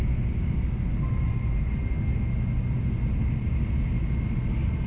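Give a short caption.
Nozomi Shinkansen bullet train running at speed, heard from inside the passenger cabin: a steady low rumble with a faint high, steady tone over it.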